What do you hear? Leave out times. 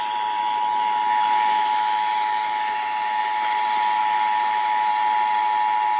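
Emergency alert radio sounding the EAS attention signal ahead of a flash flood warning.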